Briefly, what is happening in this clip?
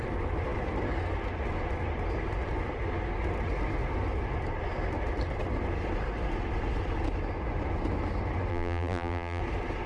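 Wind rushing over the microphone of a road bike ridden at speed, a steady low rumble, with the hum of the tyres on tarmac underneath.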